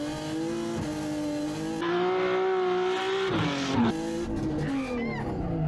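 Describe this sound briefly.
Drift car's engine, its revs repeatedly climbing and dropping as the car slides through corners, with bursts of tyre squeal.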